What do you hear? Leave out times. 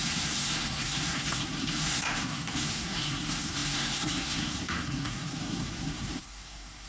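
A red sauce, the base of shiro wot, sizzling as it fries in a steel pot while a wooden spoon stirs it, with a few sharp knocks of the spoon against the pot.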